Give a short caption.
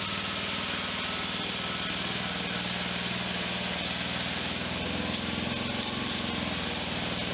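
Wheel Horse garden tractor's small single-cylinder engine running steadily under way.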